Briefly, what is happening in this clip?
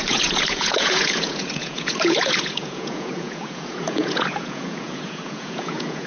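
Water splashing and sloshing as hands and a hooked trout move at the surface of a stream.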